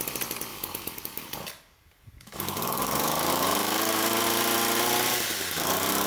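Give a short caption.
Two-stroke 26cc engine of a Grip 265 brush cutter being pull-started.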